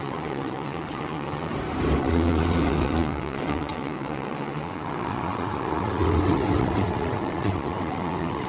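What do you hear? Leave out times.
Vertical slotting machine cutting the tooth gaps of a large steel spur gear.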